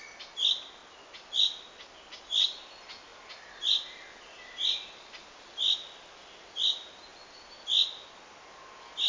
Lithuania, Utena, crossroads in the wood
windy day, some biking through local area